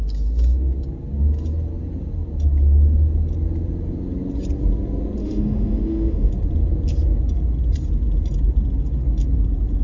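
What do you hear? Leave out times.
Car driving, heard from inside the cabin: a steady low road and engine rumble.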